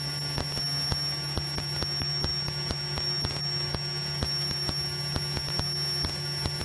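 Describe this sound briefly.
Piper Cherokee's engine and propeller droning steadily in flight, with a low tone that wavers slowly and a steady high-pitched whine over it.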